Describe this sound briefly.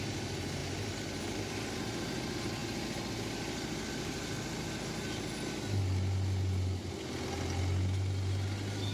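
Engine of a farm tractor hauling a load of rice sacks, running steadily as it drives along a dirt road.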